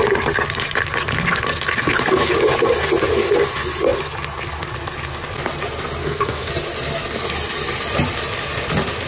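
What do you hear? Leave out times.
Chopped ingredients frying in hot palm oil in a nonstick pot, sizzling steadily while being stirred with a wooden spatula.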